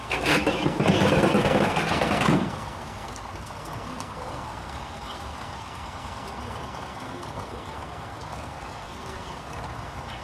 a worker forgot to shut down the water flow a few stories up on a scaffolding. water dribbling down the structure, splashing on tools, buckets, trash and flooding the ground. at one point storekeeper suddenly opens the blind of his booth.
Poznan, Poland, 17 June 2014